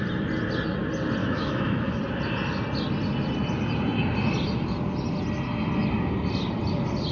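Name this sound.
bird, airplane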